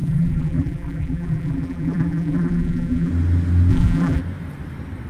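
Low engine hum of an unseen motor vehicle, growing louder for about four seconds and then falling away quickly.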